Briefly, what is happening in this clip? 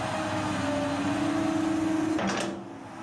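Long-reach Komatsu PC220LC-6LE excavator's diesel engine running under load while the boom and arm work.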